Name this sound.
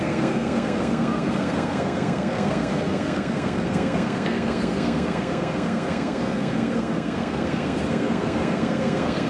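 subway train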